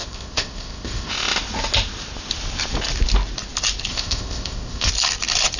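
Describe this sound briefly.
Basketball trading-card packs being torn open and their wrappers crinkled, with small clicks of cards being handled.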